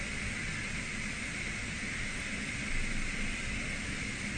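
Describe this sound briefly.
Steady low background hiss with a faint low hum and no distinct sounds in it: the room and microphone noise of a quiet live stream.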